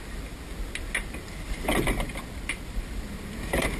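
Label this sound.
sailboat rigging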